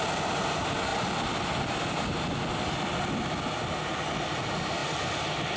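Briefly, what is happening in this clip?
Airbus A320 turbofan jet engines running at low taxi power as the airliner taxis past: a steady, loud rushing noise with a constant whine.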